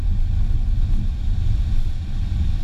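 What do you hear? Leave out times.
Renault Clio driving along a muddy dirt track, heard from a camera on the bonnet: a steady low rumble of engine, tyres and wind on the microphone.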